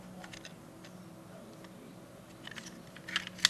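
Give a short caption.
Small sharp clicks and taps from a die-cast toy pickup truck being handled.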